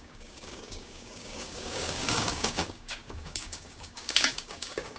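Cardboard box being opened by hand: a rasping scrape of packing tape about two seconds in, then scattered knocks and rustles of the cardboard flaps, loudest about four seconds in.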